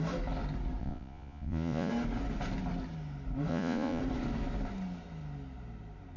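Manhart MHZ4 440's 3.0-litre turbocharged B58 inline-six, warm and in sport mode, revved three times while parked through Manhart's export exhaust. Each rev rises and falls, and the engine settles back to idle after the third.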